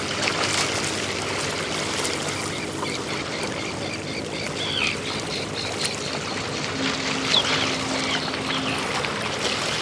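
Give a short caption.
Light waves lapping and sloshing against rocking boats, with short high squeaks now and then.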